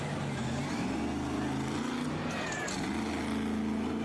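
Monster truck engine running hard at a steady pitch. It eases off briefly about three seconds in, then revs back up.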